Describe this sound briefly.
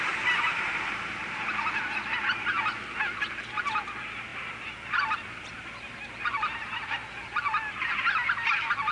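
A flock of wild geese calling.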